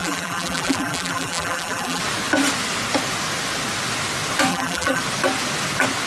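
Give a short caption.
Large chopping knife striking green bamboo, sharp knocks in quick runs of two to five as square holes are cut into a bamboo tube, over a steady background hiss.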